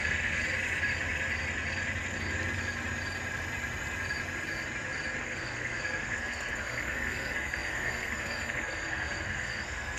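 N scale freight cars and a caboose rolling along model railroad track: a steady low rumble and hiss. A faint high chirp repeats about twice a second behind it.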